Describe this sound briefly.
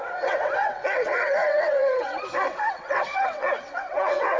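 A pack of sled dogs howling together, many overlapping voices wavering up and down in pitch without a break.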